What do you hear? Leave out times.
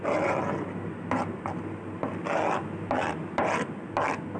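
A utensil scraping chopped boiled potato off a cutting board into a bowl.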